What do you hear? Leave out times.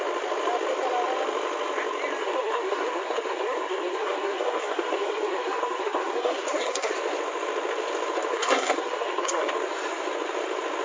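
JCB backhoe loader's diesel engine running steadily while it works its bucket, loading earth into a tractor trailer.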